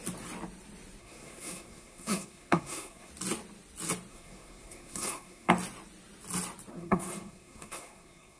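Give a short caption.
Kitchen knife chopping coriander leaves on a plastic cutting board.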